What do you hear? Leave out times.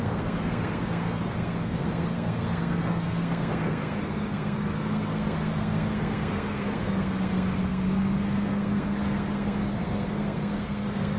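Yamaha personal watercraft (jet ski) running at speed, its engine holding a steady drone under the rushing hiss of spray off the hull.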